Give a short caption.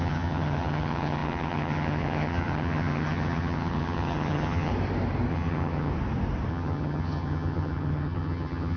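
City street traffic.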